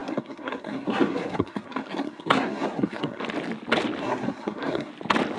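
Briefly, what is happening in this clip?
Water sloshing and churning as the Lavario portable washer's perforated plastic basket is plunged up and down through soapy water and clothes in its bucket.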